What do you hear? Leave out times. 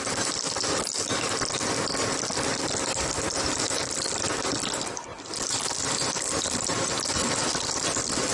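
Batter-coated brinjal bajji deep-frying in hot oil: a faint, steady sizzle with fine crackling.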